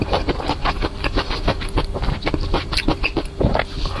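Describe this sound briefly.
Close-miked eating: biting and wet chewing of sauce-glazed skewered food such as fried chicken and green chili peppers, with dense crackly mouth sounds and a few louder bites.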